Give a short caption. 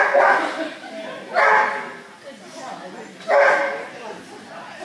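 A dog barking.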